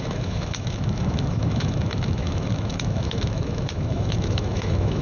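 Wood fire crackling, with irregular sharp pops over a steady low rumble.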